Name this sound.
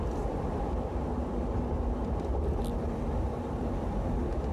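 car engine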